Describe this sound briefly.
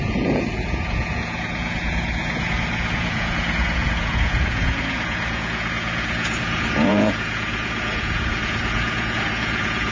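A truck engine idling steadily.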